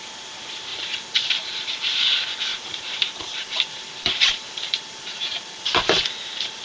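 Handling noises as silk fabric and tools are moved about: scattered light clicks and rustles, with one sharper click about five and a half seconds in, over a faint steady tone.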